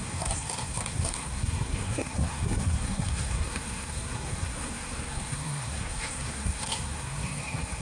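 Horse walking on grass, its hoofbeats soft and muffled by the turf, with a quick run of faint clicks about half a second in.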